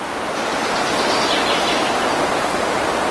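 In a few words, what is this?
water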